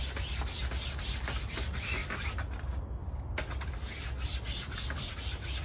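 Hand brush scrubbed back and forth over a window screen's mesh: a quick run of repeated brushing strokes, with a short break about two and a half seconds in.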